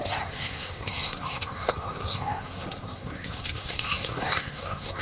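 Hands scooping and crumbling dry, gritty sand-cement powder: a soft gritty crunch with grains pattering back down and scattered small clicks. Underneath runs a steady low hum, with a few faint background calls.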